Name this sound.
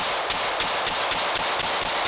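pistol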